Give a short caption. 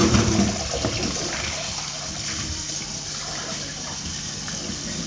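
Kitchen tap running into a stainless steel sink while dishes are washed by hand.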